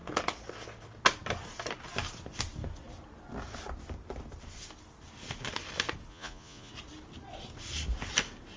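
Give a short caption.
A sheet of printed paper being folded and creased by hand: irregular rustling and crinkling, with many sharp taps and clicks as fingers press the folds against the tabletop.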